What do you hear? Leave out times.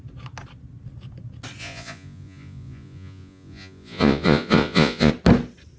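Mallet tapping Domino tenons into glued mortises in oak cabinet panels.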